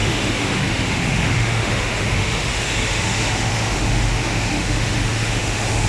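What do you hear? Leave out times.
Steady heavy rain, with the tyres of a few passing cars swishing on the wet road over a low, steady rumble.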